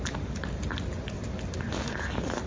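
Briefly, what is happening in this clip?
A cat eating sardines off a plate: faint, irregular clicks of chewing and licking.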